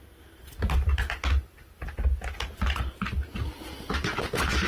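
Dogs' claws clicking irregularly on a hard laminate floor as a blind puppy and a larger poodle-type dog walk about, with busier scuffling near the end.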